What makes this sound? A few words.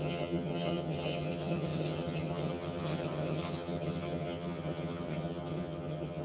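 truck exhaust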